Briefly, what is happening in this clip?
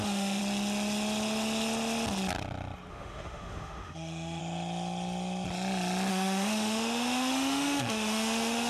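BMW engine and exhaust under hard acceleration through the dual-clutch transmission, heard from the rear of the car. The revs climb in each gear and drop sharply at every upshift, in quick runs of three or four shifts, with the shifts a little bit more audible on the retuned shift settings.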